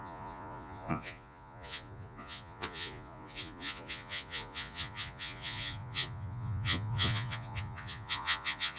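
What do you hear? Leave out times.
Socket ratchet wrench clicking as cylinder head bolts are loosened and run out.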